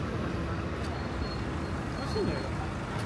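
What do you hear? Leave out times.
Steady city road traffic.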